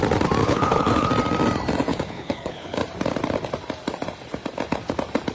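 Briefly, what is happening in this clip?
Fireworks display firing in a dense, continuous barrage of rapid bangs and crackles.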